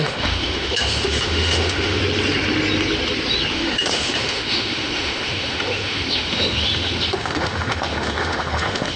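Metal kitchen utensils clinking and scraping against a pan or dish, with a few sharp clinks over a steady low background that stops near the end.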